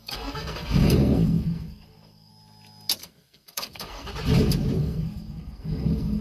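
3.2-litre VR6 engine started on an ultracapacitor bank in place of the battery: it catches almost at once and flares up, dies back after about a second and a half, then, after a couple of clicks, is started again about three and a half seconds in and settles into a steady idle. The idle is under heavy alternator load recharging the capacitor bank.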